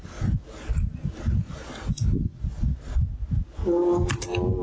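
Dull, muffled thuds at an uneven pace from keys being struck on a computer keyboard, carried through the desk to the microphone. About four seconds in there is a short hummed voice sound and a sharp click.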